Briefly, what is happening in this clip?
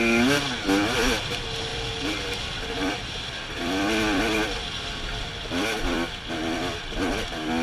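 Dirt bike engine being ridden hard, its pitch climbing and dropping back many times as the throttle is opened and closed.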